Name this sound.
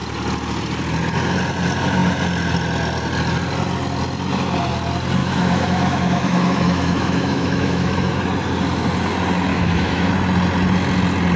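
tractor engine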